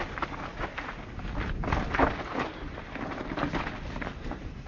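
Mountain bike rolling fast down a dirt singletrack: tyres rumbling over dirt and small stones, with frequent knocks and rattles from the bike and wind rumble on the helmet camera's microphone.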